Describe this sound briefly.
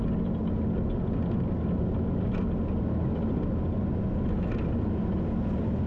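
Skid steer engine running steadily under work, with a few brief knocks.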